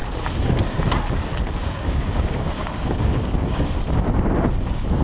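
Wind rushing over the microphone of a rider-mounted camera on a mountain bike moving along a stony dirt trail, with scattered small clicks and rattles from the bike over the rough ground.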